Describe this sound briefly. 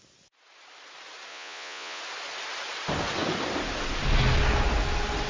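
A thunderstorm.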